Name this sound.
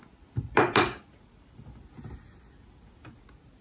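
keypad button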